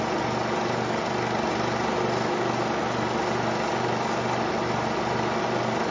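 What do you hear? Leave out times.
16mm film projectors running.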